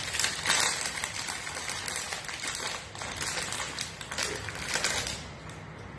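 Plastic snack bag crinkling and crackling as it is handled and opened by hand, dying down to a few faint rustles about five and a half seconds in.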